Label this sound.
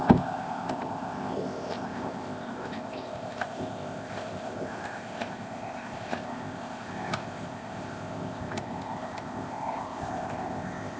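outboard motor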